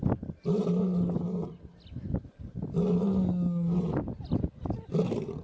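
A sleeping lion snoring very loudly: three long rasping snores with a steady low buzz, about two seconds apart, with quieter breaths between them.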